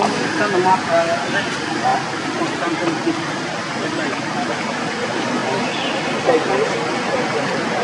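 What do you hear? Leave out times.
Indistinct voices of people talking at a distance, in a couple of short stretches, over a steady outdoor background hiss.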